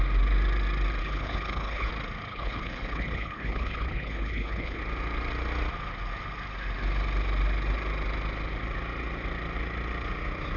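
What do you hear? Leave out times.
Racing go-kart engine heard from an onboard camera, its pitch rising and falling repeatedly as the kart accelerates and lifts through the corners, over a heavy low rumble of wind on the microphone.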